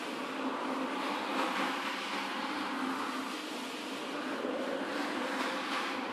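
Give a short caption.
Rotary carpet-scrubbing machine running steadily, its spinning brush scrubbing a foamy, wet shag carpet with a continuous motor-and-brush noise.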